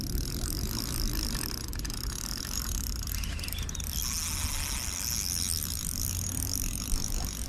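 Spinning reel being wound in steadily while a hooked trout is played, a fine whirring that grows stronger about halfway through, over a constant low rumble.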